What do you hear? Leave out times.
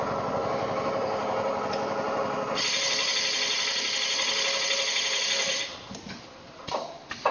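Richpeace CNC computerized sewing machine stitching at speed, with a fast, steady needle rhythm.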